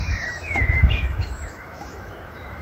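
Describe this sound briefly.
Small songbirds chirping and singing on and off.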